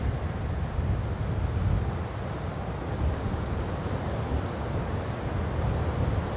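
Cold northwest winter wind blowing steadily, a rushing noise with a low rumble where it buffets the microphone.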